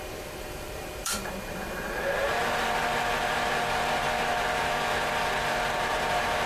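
A power switch clicks about a second in, then the PDP-11/03 chassis cooling fan spins up, rising in pitch, and settles into a steady whir as the machine powers on.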